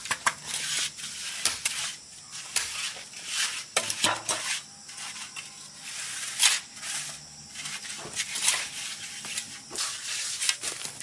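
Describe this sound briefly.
Trowel or float scraping and smoothing cement mortar on brickwork.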